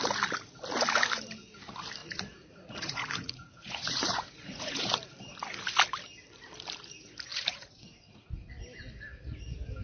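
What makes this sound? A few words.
footsteps in water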